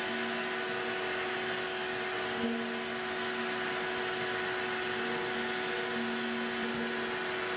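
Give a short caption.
Steady motor drone with a low, unevenly pulsing hum, heard with the microphone inside an empty steel compressor tank.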